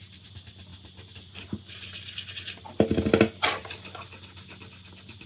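Paint marker tip scratching and dabbing on a plastic light switch cover as it is coloured black. A brief, louder sound cuts in about three seconds in.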